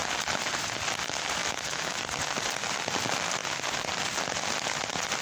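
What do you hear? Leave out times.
Steady rain falling on leaves and grass: a dense, even hiss of many small drops.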